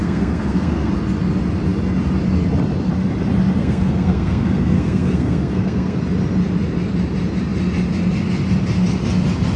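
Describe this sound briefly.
Cars of an empty intermodal freight train, flatcars with folded-up trailer hitches, rolling past close by.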